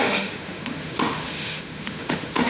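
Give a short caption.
Tennis rally on a hard court.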